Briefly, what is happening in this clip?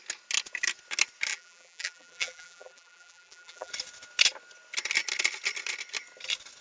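Scattered clicks, knocks and clatter of wire shelving parts being handled and fitted to the wall.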